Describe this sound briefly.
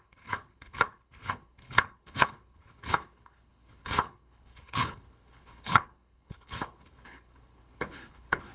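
Chef's knife dicing an onion on a wooden cutting board.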